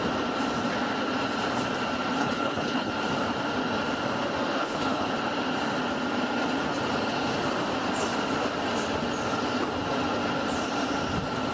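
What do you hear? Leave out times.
Automatic multi-nozzle motor-oil filling machine running on its production line: a steady mechanical drone with a constant high whine, and a few faint short hisses and clicks.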